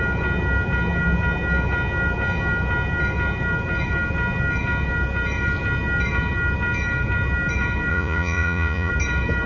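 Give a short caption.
Railroad grade-crossing bells, among them a Safetran mechanical bell, ring steadily and without pause. Beneath them is the rumble of an MTS light-rail train rolling through the crossing.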